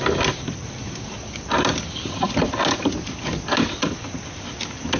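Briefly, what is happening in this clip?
Steel clamps being handled and fitted onto a glued timber beam: a sliding bar clamp and C-clamps giving irregular sharp metal clicks and knocks, with a short squeak now and then.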